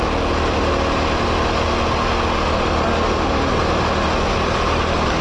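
Motor vehicle engine running at a steady speed, a constant low drone.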